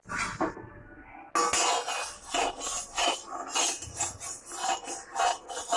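A metal spoon knocking and scraping against an aluminium kadai while stirring in hot oil. There is one sharp loud clink about one and a half seconds in, then repeated strokes at about two a second that stop near the end.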